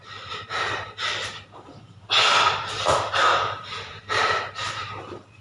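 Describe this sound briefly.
A man panting hard while he catches his breath between sets of push-ups.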